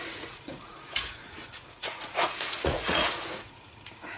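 Rustling and light knocks of packing material and cardboard being handled while a box is unpacked, with a low thump about three seconds in.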